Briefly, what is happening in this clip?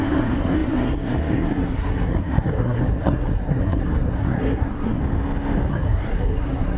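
Motorcycle riding at track speed, heard from an onboard camera: heavy wind rush on the microphone over the engine.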